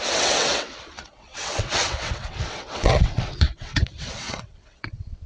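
Rubbing and scraping handling noise from a handheld camera being moved about, in three bursts of about a second each, with a few soft knocks in between.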